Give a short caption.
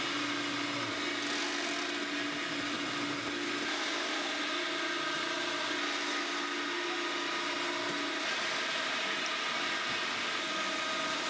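Automated fish cake (eomuk) making machinery running with a steady mechanical hum.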